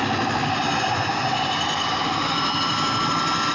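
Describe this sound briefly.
RC scale model Mil Mi-24 Hind helicopter flying, its rotors and drive giving a steady whine.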